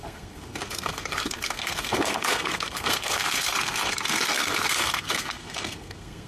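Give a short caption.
Plastic piping bag crinkling and rustling in the hands as kinetic sand is squeezed and pulled out of it, in several spells of handling with short pauses between.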